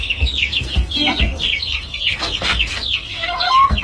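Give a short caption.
Chickens in wire-fronted pens clucking now and then over a continuous, high, rapid chirping chorus, with occasional knocks.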